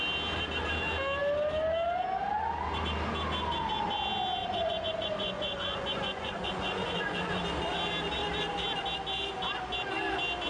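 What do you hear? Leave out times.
Many vehicle horns honking over and over in a slow-moving convoy.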